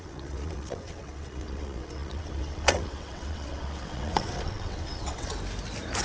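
Hand tools and plastic trim on a car's front end clinking and clicking: a few sharp knocks scattered through, the loudest near the end, over a steady low rumble.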